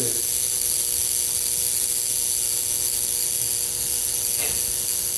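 Tesla coil running with a steady electrical buzz and high hiss, holding two even tones throughout.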